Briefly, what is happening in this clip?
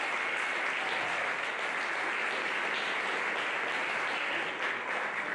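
Audience applauding steadily.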